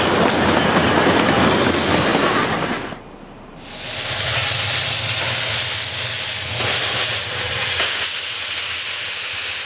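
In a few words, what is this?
steam locomotive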